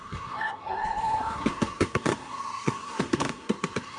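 Fireworks going off: rapid pops and bangs in quick succession, with a high whistling tone that wavers and dips in pitch running under them.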